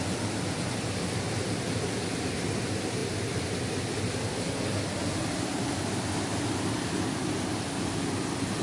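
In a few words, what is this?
waterfall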